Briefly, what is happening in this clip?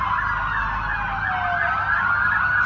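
Several emergency-vehicle sirens wailing at once, their pitches sweeping up and down out of step with one another.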